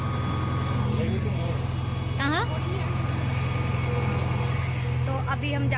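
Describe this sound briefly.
Engine of excavation machinery digging in the street, running steadily throughout: a low, continuous hum with steady tones above it, loud enough to drown out talk.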